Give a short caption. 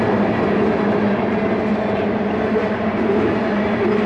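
Freight train tank cars rolling past, a steady noise of steel wheels on the rails with a low hum beneath it.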